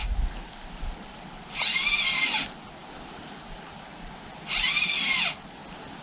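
Fly line being slowly stripped in through the rod guides to retrieve a streamer. There are three faint, hissing pulls of just under a second each, about three seconds apart, each with a slight squeak that rises and falls as the line speeds up and slows down.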